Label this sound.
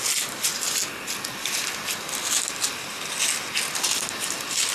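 rustling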